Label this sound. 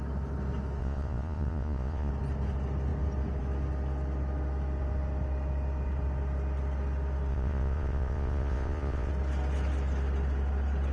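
engine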